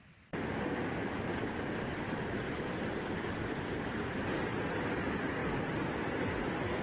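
Floodwater of a swollen river rushing past in a fast, turbulent torrent: a loud, steady rushing noise that starts suddenly about half a second in and breaks briefly near the end.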